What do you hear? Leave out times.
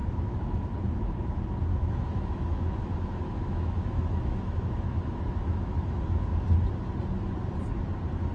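Steady low road and engine rumble heard inside a moving car, with a faint steady whine while it is in the tunnel.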